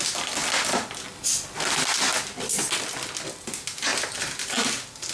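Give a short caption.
Latex twisting balloons (260s) squeaking and rubbing against each other and the hands as they are handled and twisted, in irregular short squeaks and scrapes.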